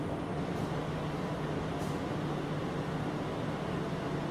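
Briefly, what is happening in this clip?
Steady low hum and rumble of background machinery that does not change, with no meowing or other sound event standing out.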